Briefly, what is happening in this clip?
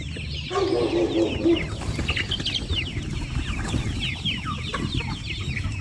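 A flock of young free-range chickens peeping and clucking: many short, high, falling chirps without pause, with a few lower clucks now and then.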